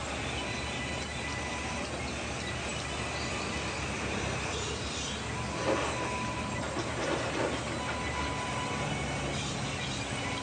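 Large band saws running in a sawmill: a steady mechanical hum with a thin high whine while a board is cut, and a few knocks of wood on the saw table about five and a half and seven seconds in.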